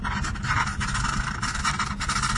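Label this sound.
marker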